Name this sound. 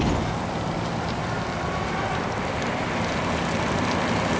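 street ambience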